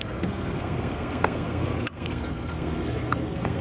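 RetraxPRO XR aluminium-slat retractable tonneau cover sliding along its bed rails with a steady rolling rattle, with a sharp click about halfway through.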